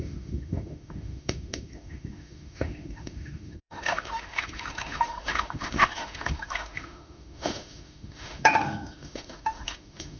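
Hands swishing and splashing in water in a metal cooking pot, with small drips and splashes. A short ringing tone comes late on.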